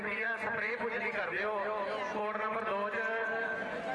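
A man speaking continuously, with a steady low hum beneath the voice.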